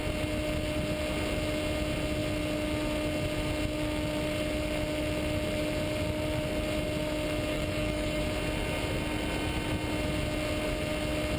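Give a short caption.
Brushless electric motor and propeller of a Skywalker FPV model plane, heard from the onboard camera in flight: a loud, steady whine at constant pitch over a rush of wind noise.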